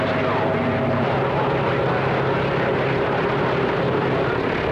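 CB radio receiving on channel 28 under skip (DX) conditions. A steady wash of loud static carries several whistling heterodyne tones from overlapping distant carriers, whose pitches shift about a second in and again near the end.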